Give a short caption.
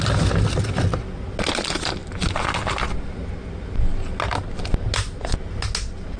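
Stiff plastic and foil pet-treat bags crinkling and rustling as they are handled and opened, with sharp clicks and taps throughout.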